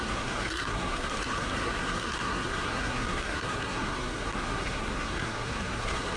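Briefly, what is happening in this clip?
Steady rush of sea and wind with small clicks and crinkles as a plastic soft-lure packet is handled.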